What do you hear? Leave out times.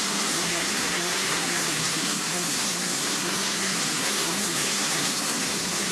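Motorcycle engine noise, loud and steady, as the riders circle the wooden wall of death at speed.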